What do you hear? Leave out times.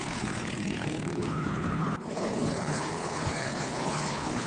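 Underbone motorcycle engines revving hard in a dirt-track race, loud and continuous.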